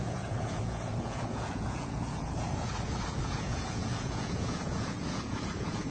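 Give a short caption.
Military transport helicopter coming in to land: loud, steady rotor and turbine noise.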